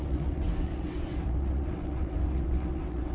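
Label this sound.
machine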